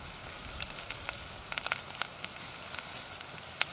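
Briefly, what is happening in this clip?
Onion, pepper and chorizo quietly sizzling in a pot over an alcohol stove, with scattered crackles and pops from the frying. A plastic bag crinkles now and then as it is handled.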